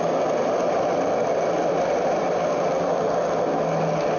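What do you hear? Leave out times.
Skateboard on new Synopsis bearings rolling down the smooth concrete of a parking garage: a steady, unbroken wheel rumble.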